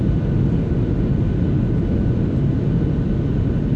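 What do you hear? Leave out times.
Steady low rumble inside a Boeing 737-700's cabin on approach to landing, heard from a seat over the wing: CFM56 engine and airflow noise with a faint steady hum.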